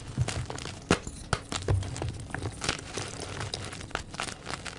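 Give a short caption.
Blocks of gym chalk (magnesium carbonate) crushed and crumbled by hand: a continuous dry crunching and crackling as the blocks break and powder.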